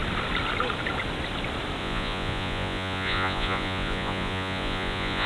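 Steady water sloshing and swirling around a fishing net as it is handled in shallow water, heard with the microphone close to the water's surface.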